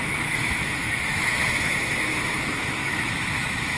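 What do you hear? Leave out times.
Steady rush of air over a glider's canopy and airframe in flight: an even hiss with no engine, and a few faint clicks scattered through it.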